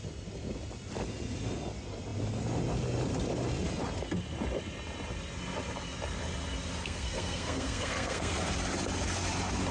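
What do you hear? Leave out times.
Jeep Wrangler engine pulling under load as it crawls over rocks, its revs rising and falling, with stones crunching and clicking under the tyres.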